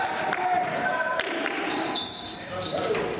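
Basketball game sound in a gym: a ball bouncing on the court, sneakers squeaking in short bursts as players cut, with players' voices mixed in.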